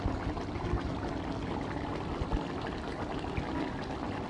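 Beef liver stew in sweet soy sauce simmering in a pan: steady bubbling with scattered small pops.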